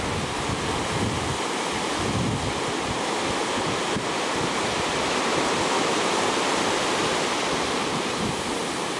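Ocean surf breaking and washing through the shallows, a steady rush of white water, with wind buffeting the microphone.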